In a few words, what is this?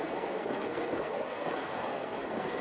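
train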